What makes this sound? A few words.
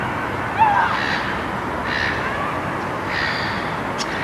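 crow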